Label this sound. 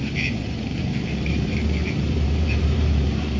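headphone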